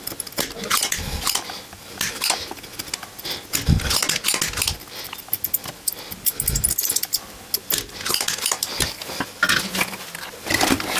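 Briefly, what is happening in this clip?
Irregular clicking, tapping and scraping of a soldering iron and metal parts on a CRT TV's circuit board and heatsink as the horizontal output transistor is desoldered and worked loose.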